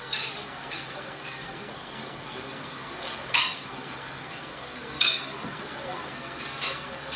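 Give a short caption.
Steady hiss of water running down an indoor glass water-wall feature over a steady low hum, with about eight short sharp clinks of tableware scattered through.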